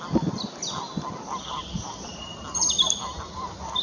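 Wild songbirds singing, with high sweeping notes and short trills, loudest about three seconds in. Beneath them runs a faint string of short, lower chirps, and a few short low thuds sound near the start.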